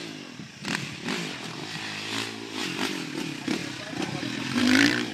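Motocross dirt bike's engine revving up and down as it rides the dirt track, heard from up the hillside, mixed with spectators' voices; a loud voice about four and a half seconds in.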